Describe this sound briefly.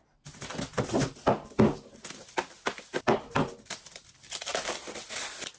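Kitchen handling sounds.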